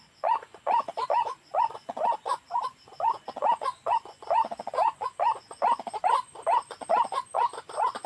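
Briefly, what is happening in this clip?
White-breasted waterhen calling.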